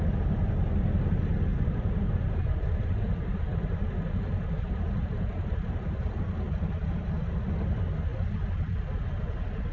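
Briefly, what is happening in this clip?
Semi truck's diesel engine running, heard from inside the cab as a steady low rumble.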